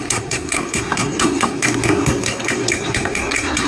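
Yogurt being beaten with a metal utensil in a glass bowl, the utensil clicking against the glass in a quick, even rhythm of about five clicks a second.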